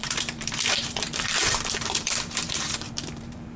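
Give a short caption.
Foil trading-card booster pack (Pokémon Scarlet & Violet—151) being torn open, its wrapper crinkling and ripping in a dense run of crackles.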